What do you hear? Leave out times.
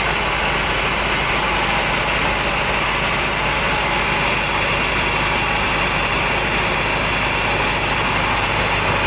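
Band sawmill running steadily, its blade ripping lengthwise through a large mahogany log to cut off a board.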